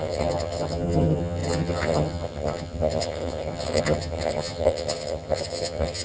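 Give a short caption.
Footsteps and rustling as a player moves through dry scrub and undergrowth, heard as irregular scuffing and rumbling with small clicks from a body-worn action camera.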